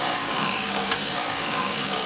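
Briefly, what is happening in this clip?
Hand-cranked circular sock knitting machine running: a steady metallic clatter of the latch needles sliding up and down in the cylinder's slots as the cam ring is turned.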